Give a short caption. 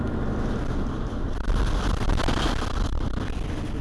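Mercedes-Benz Citaro city bus's rear-mounted diesel engine idling steadily and loudly as the bus stands at a stop, with a few brief rushes of noise.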